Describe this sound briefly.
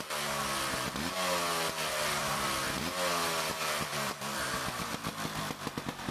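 Honda TLM220's single-cylinder two-stroke engine running at a steady idle.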